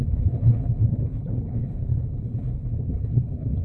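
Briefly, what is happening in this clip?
Low, steady rumble of water, an underwater ambience, with faint scattered clicks.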